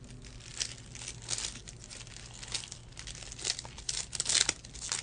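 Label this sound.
card pack wrapper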